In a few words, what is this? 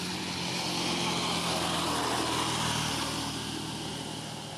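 engine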